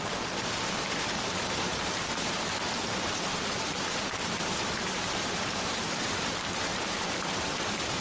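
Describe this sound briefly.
Steady rain falling: an even, unbroken hiss with occasional distinct drops.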